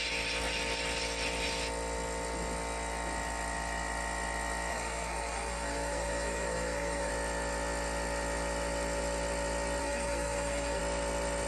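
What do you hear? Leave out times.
Sandblasting cabinet's blast gun hissing in two short bursts.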